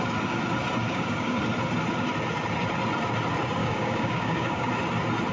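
Kitchen range hood exhaust fan running with a steady droning hum.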